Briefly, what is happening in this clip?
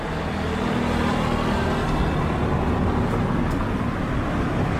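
Street traffic.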